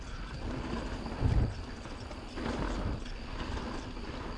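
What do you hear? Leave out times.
Mountain bike riding fast down a dirt trail: tyres rolling over dirt and roots, with the bike's frame and chain clattering at each bump, over a steady low rumble.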